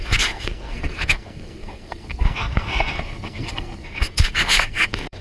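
Small aluminium boat running fast through chop: wind buffets the microphone and waves and spray slap the hull in irregular loud bursts. After a sudden cut near the end, a steady low outboard motor drone with quieter water noise.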